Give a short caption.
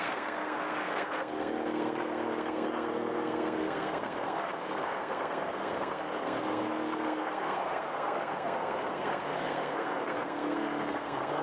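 Small scooter engine running while riding, its pitch shifting up and down with speed, under a steady rush of wind noise.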